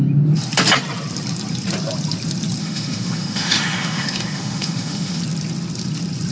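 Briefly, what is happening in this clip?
A steady low hum throughout.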